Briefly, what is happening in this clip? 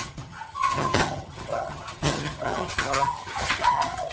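A dog whining in a run of short, high-pitched whimpers that step up and down in pitch, with scattered clicks and knocks around it.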